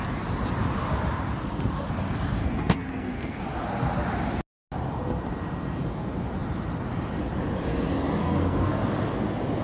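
Road traffic on a busy multi-lane road, cars driving past close by in a steady wash of engine and tyre noise. The sound cuts out completely for a moment about four and a half seconds in.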